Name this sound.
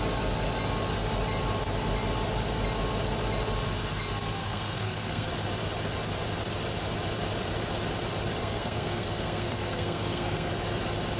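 train horn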